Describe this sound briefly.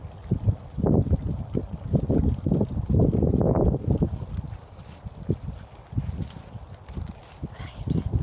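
Handheld outdoor recording.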